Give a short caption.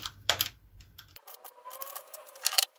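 Cordless drill-driver driving screws through washers into a board in short bursts of varying length, its motor whine rising in pitch as it spins up each time, with sharp clicks and knocks between the bursts.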